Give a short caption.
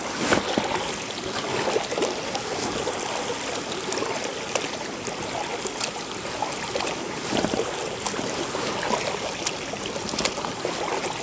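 Kayak paddle strokes in calm river water: a steady trickling and splashing of water off the paddle blades, with many small irregular splashes and drips.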